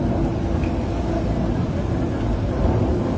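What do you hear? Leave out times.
Tunnel boring machine's cutterhead turning and grinding through the last of the rock face at breakthrough: a steady, heavy rumble with a faint hum over it.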